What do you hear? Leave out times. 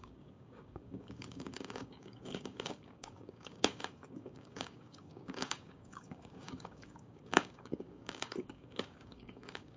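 Close-miked biting and chewing of tanghulu, candied hawthorn berries on a skewer: the hard sugar shell cracks in irregular sharp crunches, with chewing between them.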